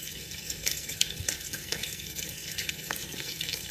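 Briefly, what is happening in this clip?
Rain falling on a window: a steady, dense patter of many fine drop ticks.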